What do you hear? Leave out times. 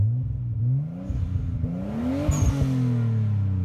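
Nissan R32 Skyline GTS-T's turbocharged RB20DET straight-six idling and being revved several times, the pitch climbing and falling back each time, with a short high chirp at the top of two of the revs. The exhaust still has its stock downpipe and catalytic converter, before a test pipe goes in.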